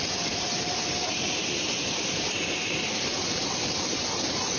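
Plastic bag cutting machine with film slitting, running at speed: a steady, dense mechanical noise with no clear rhythm as the plastic film feeds over its rollers.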